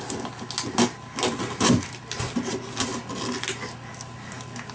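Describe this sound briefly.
Irregular taps, slaps and scrapes of a baby's hands batting at and pulling on a cardboard diaper box, with a faint steady hum underneath.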